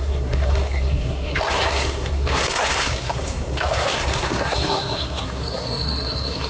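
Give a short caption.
A hooked smallmouth bass splashing and thrashing at the water's surface while being fought from shore, in several separate bursts.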